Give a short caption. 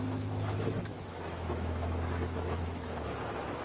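Kawasaki Mule Pro-FXT side-by-side's three-cylinder engine running at low trail speed.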